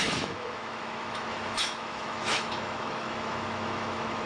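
Flatbed tow truck's engine idling steadily, with a loud knock right at the start and two sharp knocks about one and a half and two seconds in.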